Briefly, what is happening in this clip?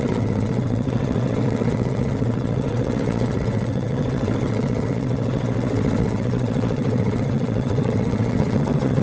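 Embroidery machine stitching steadily, a continuous even run of rapid stitches over a low drone.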